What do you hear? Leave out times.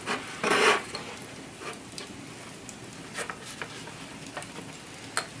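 Wooden rolling pin rolling and rubbing over pastry dough on a floured wooden table, with knocks.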